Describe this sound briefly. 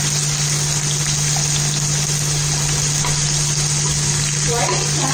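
Sliced onions sizzling in hot coconut oil in a nonstick kadai as they are added and stirred, a steady frying hiss with a few sharp clicks of the spatula against the pan.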